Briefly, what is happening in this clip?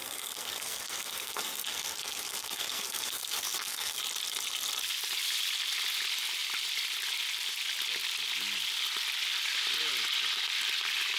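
Skin-on grouse breast and other pieces of meat frying in hot oil in a cast-iron Dutch oven: a dense, crackling sizzle.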